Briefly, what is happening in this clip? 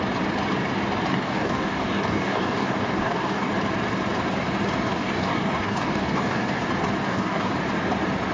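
Class 31 diesel locomotive 31271, its English Electric V12 engine running loud and steady at close range while standing still.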